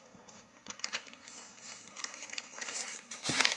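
Clear plastic sleeve crinkling and rustling as a hand handles the bagged magazines and papers, in scattered short crackles, with a louder rustle about three and a half seconds in.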